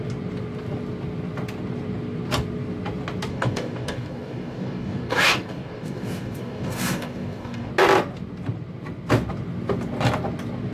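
Scattered light clicks and knocks of plastic scanner parts being handled as the drive belt is hooked back onto the carriage of a Xerox WorkCentre 3335/3345 flatbed scanner, the loudest knock about three-quarters of the way through. A faint steady hum runs underneath and stops shortly before that knock.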